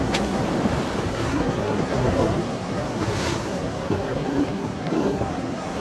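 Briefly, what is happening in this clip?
Sea waves washing against the shore and wind buffeting the microphone: a steady rushing noise with a few brief louder surges now and then.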